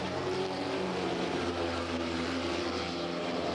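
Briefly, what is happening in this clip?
Several Fiat 126p race cars' small two-cylinder engines revving hard together, their pitches rising and falling as the cars accelerate and lift off through the corners.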